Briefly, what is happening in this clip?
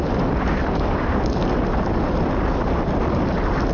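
Wind buffeting a GoPro's microphones as a road bike is ridden at about 25–29 km/h: a steady, unbroken rush of noise. The furniture-pad windscreens on the mics are badly stuck on, so there is more wind noise than there should be.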